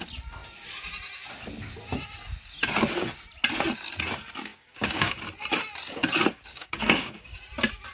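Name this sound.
goat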